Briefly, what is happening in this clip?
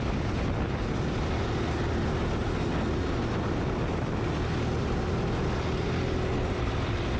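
Petrol engine of a Sodi rental go-kart heard onboard while lapping, its pitch rising and falling with speed through the corners, over steady wind and road noise on the microphone.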